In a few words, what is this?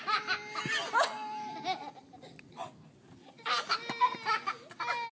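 laughter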